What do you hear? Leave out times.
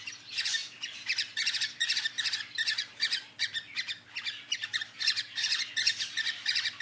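Cockatiels mating, giving a rapid, unbroken stream of short, high-pitched squawks and chirps.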